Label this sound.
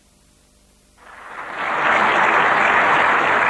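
applause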